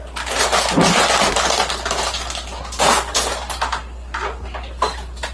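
A metal scoop scraping and clinking against a large pan as breakfast-burrito filling is scooped out. A sharp knock opens it, busy clattering and scraping follows, and a few lighter knocks and clicks come near the end.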